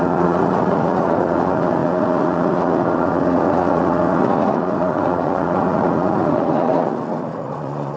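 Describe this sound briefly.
Compact track loader's diesel engine running steadily, heard from inside the operator's cab.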